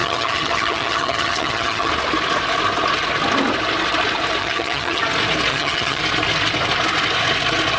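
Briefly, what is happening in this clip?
Water running and splashing into a basin of live mud loaches as they are rinsed.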